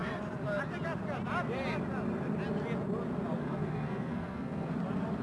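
Indistinct chatter of several people talking at once, with no clear words, over a steady low rumble.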